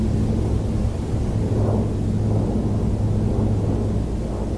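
Airplane flying over: a steady low engine drone with a constant hum, swelling and easing slightly.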